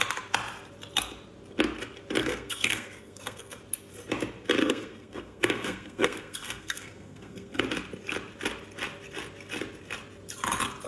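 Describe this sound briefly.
Hard ice coated in matcha powder being bitten and chewed, giving sharp crackling crunches in irregular runs.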